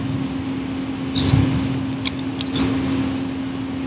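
Computer mouse clicking: a few short, sharp clicks spread over the second half, the first the loudest, over a steady low hum.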